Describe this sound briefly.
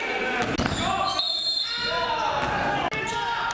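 Basketball game in a gym: the ball bouncing on the hardwood floor, with indistinct players' voices echoing in the large hall.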